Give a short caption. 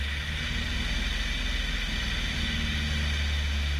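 Bellanca Decathlon's 150 hp Lycoming engine and constant-speed propeller running steadily in flight, with a steady rush of wind.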